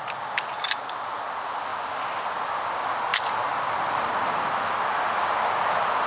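Light metallic clicks from a Browning Buckmark Carbine .22 rifle being handled and readied to shoot: a few small clicks in the first second, then one sharp click about three and a half seconds in. A steady outdoor hiss underneath grows slightly louder.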